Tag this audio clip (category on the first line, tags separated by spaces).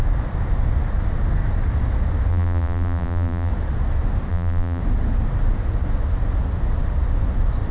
Soundscapes > Nature
nature field-recording natural-soundscape alice-holt-forest raspberry-pi soundscape phenological-recording meadow